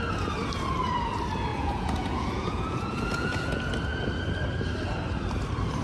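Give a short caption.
Emergency vehicle siren in a slow wail.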